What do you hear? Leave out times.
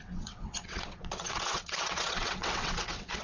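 Crunching of kettle-cooked sweet potato chips being bitten and chewed close to the microphone.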